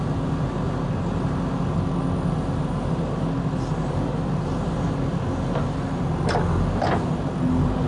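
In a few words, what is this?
backhoe loader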